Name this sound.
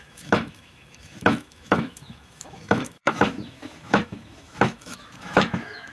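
chopping, pounding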